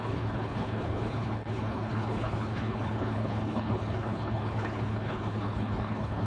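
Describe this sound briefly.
Running noise heard from inside a JR 205-series electric commuter train travelling at a steady speed: an even rumble of wheels on rail with a steady low hum, and a few faint clicks.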